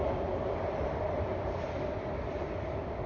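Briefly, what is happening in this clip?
Kawasaki Heavy Industries C151 MRT trains in an underground station behind platform screen doors.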